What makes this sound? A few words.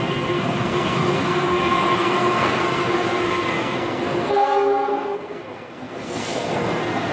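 train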